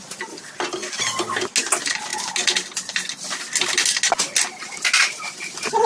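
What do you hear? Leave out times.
Hand tools working on steel parts: a spanner and a socket ratchet clicking and clinking as bolts are turned, with scattered sharp metallic knocks.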